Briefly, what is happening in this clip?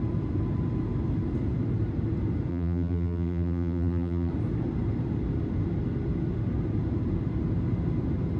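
Steady cabin rumble of a Boeing 737-800 in flight: the CFM56-7B engines and the airflow over the fuselage give a deep, even roar, with a faint thin whine on top.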